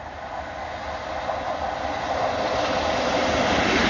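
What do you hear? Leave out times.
Two Class 37 diesel locomotives, each with an English Electric V12 engine, pass at speed with yellow test coaches between them.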